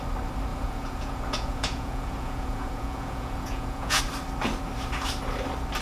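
Scattered metallic clicks and clinks of a long-handled socket wrench being seated on cylinder head bolts and turned as the torque-to-yield bolts are given their 90-degree turn. The clicks come more often and louder in the second half, over a steady low hum.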